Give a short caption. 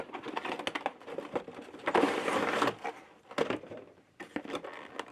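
Cardboard model-train box being opened and its clear plastic packing tray and plastic bag handled.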